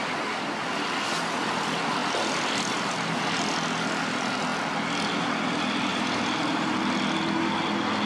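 A steady engine drone over a broad hiss, with a few brief crackles in the first half.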